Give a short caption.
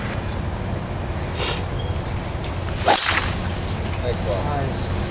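Two golf tee shots, each a single sharp crack of clubhead on ball.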